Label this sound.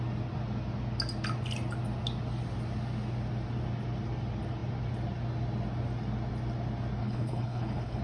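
cat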